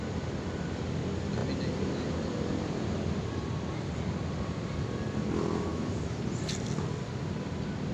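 Steady low rumble of city background noise across the river, with a short faint high-pitched sound about seven seconds in.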